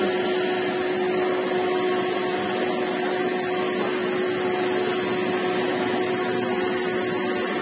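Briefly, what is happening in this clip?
Vacuum transfer machine running steadily while it empties pickled carrots and brine onto a stainless-steel chute: a loud, even machine noise with a constant hum.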